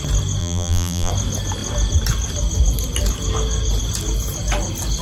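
Crickets chirping steadily in the background in a fast, even pulse, with a few faint clicks.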